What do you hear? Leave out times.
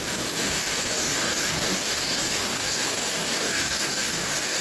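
A shower of small hail mixed with rain falling steadily on tile roofs and brickwork, a dense, even hiss that holds at one level.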